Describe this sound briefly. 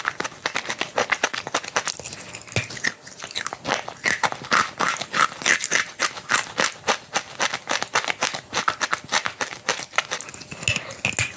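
Close-miked crunching and chewing of chalk chunks coated in wet clay paste: a dense, irregular run of crisp crunches as big bites are bitten off and chewed.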